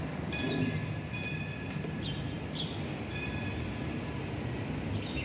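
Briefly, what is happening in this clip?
A light rail train passing with a steady low rumble.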